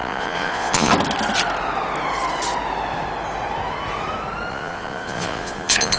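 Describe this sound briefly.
A wailing emergency-vehicle siren.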